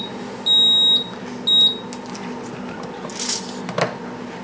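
Commercial flip-style waffle iron's timer beeping three times, about a second apart, the cook timer running out to signal that the waffle is done. A single clack follows about three and a half seconds in, over a steady hum.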